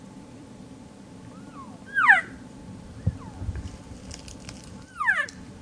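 Cow elk mews: several short, high, squealing calls that fall steeply in pitch, the loudest about two seconds in and again about five seconds in. A dull thump comes near the end.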